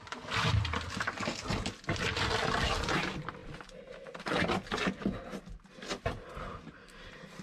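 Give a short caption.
Loose rubble and stones crunching and scraping underfoot in irregular bursts of crackles and clicks, as someone moves over a pile of broken rock and gravel.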